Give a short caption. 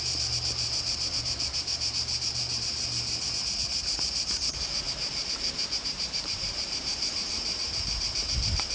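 Cicadas singing in a steady chorus, a high-pitched, rapidly pulsing drone.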